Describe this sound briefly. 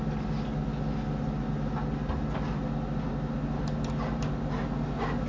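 A few sharp computer mouse and keyboard clicks, scattered and sparse.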